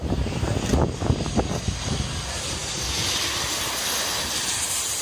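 Boeing 737-800 jetliner passing low overhead on final approach: its jet engine noise swells about two and a half seconds in, peaks as it goes over, and fades as it flies on toward the runway. Wind gusts on the microphone at the start.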